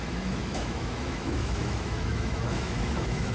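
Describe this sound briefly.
R68 subway train at a station platform.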